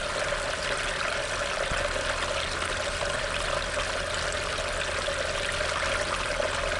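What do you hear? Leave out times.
Steady rain falling, an even, unbroken hiss of water through a trail camera's microphone.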